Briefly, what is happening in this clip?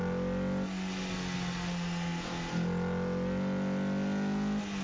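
Renault Clio 172's 2.0-litre four-cylinder engine heard from inside the cabin, revving hard under acceleration.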